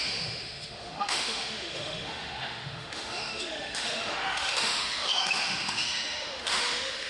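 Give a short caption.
Badminton rackets striking a shuttlecock in a doubles rally: a dozen or so sharp hits at irregular intervals, echoing in a large gym, with short squeaks of court shoes on the floor.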